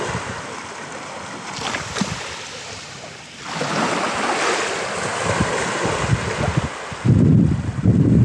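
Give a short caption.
Small Black Sea waves breaking and washing up on a sandy shore.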